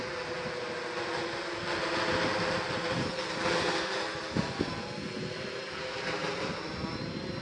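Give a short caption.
Quadcopter's electric motors and propellers whining overhead.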